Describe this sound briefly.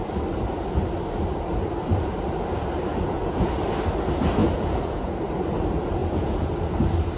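R62A subway car running on the rails.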